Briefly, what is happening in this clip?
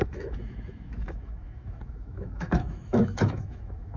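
Driver's door of a 1999 Mazda B3000 pickup being opened: a couple of single clicks.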